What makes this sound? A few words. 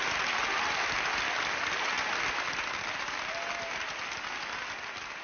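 crowd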